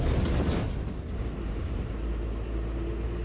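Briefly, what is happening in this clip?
A KSRTC Minnal express bus running at speed on the highway: steady low engine and road rumble.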